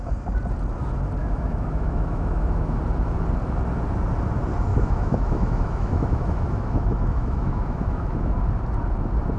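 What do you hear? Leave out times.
Mercedes SL500 R129's M119 5.0-litre V8 running as the car drives along at road speed, heard from the driver's seat with road and wind noise. The engine is running smoothly, its misfire and hesitation cured by new distributor caps.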